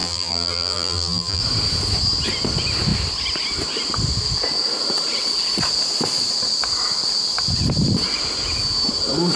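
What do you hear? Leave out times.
Steady high-pitched drone of insects, with scattered scuffs, clicks and knocks of boots, hands and gear on rock as a man climbs.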